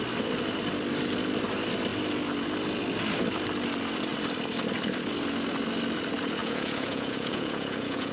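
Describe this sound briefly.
Dirt bike engine running at low speed over rough ground.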